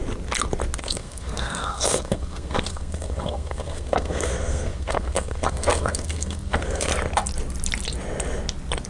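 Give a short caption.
Close-miked chewing of mouthfuls of khichdi and meat eaten by hand: a continuous run of wet lip-smacks and mouth clicks, over a steady low hum.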